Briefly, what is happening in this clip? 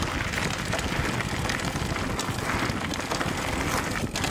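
Wind buffeting the microphone of a camera mounted on a downhill mountain bike's frame, over the steady rumble and irregular knocks of the tyres rolling down a rough gravel and dirt trail.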